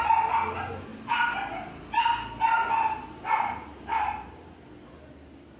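A dog barking, six high-pitched barks in quick succession.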